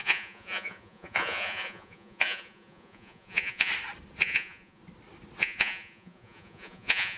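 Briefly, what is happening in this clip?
Chef's knife chopping onion and carrot on a wooden cutting board: irregular sharp knocks of the blade hitting the board.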